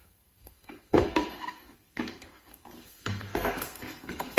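Handling noise from a handbag and a cardboard box being moved about: a few knocks and rustles, the sharpest about a second in.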